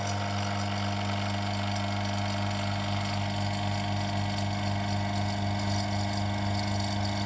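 Electric vacuum pump running with a steady, loud hum as it pulls a vacuum on a bell-jar chamber.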